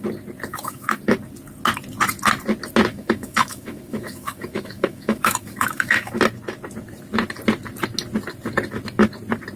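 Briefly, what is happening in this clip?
Chalk and clay being bitten and chewed: a fast run of sharp, crisp crunches in clusters, with short pauses between bites.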